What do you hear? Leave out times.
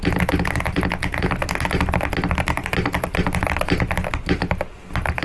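Typing on a GMK67 mechanical keyboard with lubed JWK black linear switches, a polycarbonate plate, SA-profile keycaps, lubed Holee-modded stabilizers and a five-layer tape mod.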